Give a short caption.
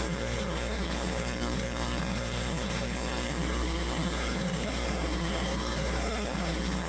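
Steady electrical mains hum with a buzz of many overtones, unchanging throughout.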